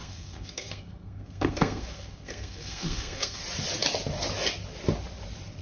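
Handling noises at a dining table: a few light clicks and knocks, with a stretch of soft rustling in the middle.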